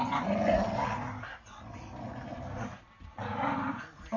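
Dogs growling in play while tugging on a rope toy, in long rough bouts with a short break midway and another near the end.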